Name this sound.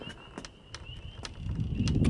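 animal chirping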